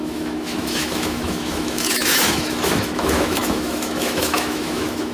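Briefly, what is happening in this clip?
Firefighter turnout gear rustling as it is pulled on in a hurry.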